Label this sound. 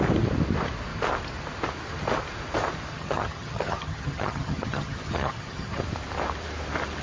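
footsteps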